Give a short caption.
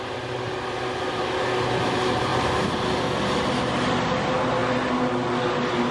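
A lash-up of three Qube diesel-electric locomotives hauling a loaded ore train approaches and passes close by.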